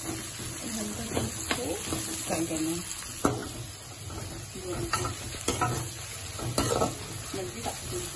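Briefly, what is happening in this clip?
Sliced onions and green peppers frying in oil in a kadhai, sizzling steadily, while a metal spatula stirs them with frequent irregular scrapes and clinks against the pan.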